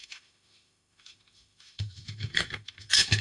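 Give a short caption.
Metal parts and hand tools clinking, knocking and scraping as they are handled.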